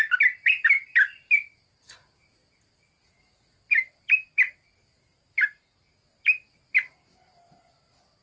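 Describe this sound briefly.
Yellow-vented bulbul singing in its wild-type style: fast runs of loud notes, broken by pauses with only a few scattered notes.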